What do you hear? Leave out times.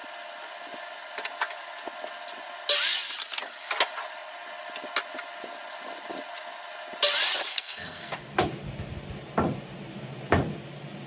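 Workshop sounds.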